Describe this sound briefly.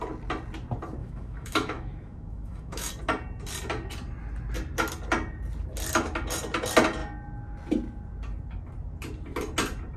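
Hand tools working on a motorcycle's front end: several runs of quick metallic clicks from a ratchet wrench turning bolts, with tools clinking against metal.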